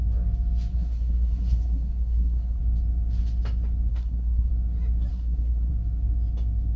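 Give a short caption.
Passenger train running slowly into a station, heard from inside the carriage: a steady low rumble with a few faint steady tones over it and scattered short clicks and knocks from the wheels on the track.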